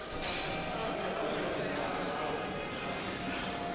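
Busy gym ambience: indistinct voices of other people in a large weight room over a steady background hum, with no close speech and no single loud event.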